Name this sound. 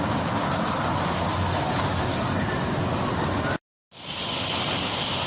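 carnival ambience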